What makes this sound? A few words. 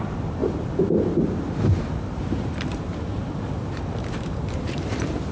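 footsteps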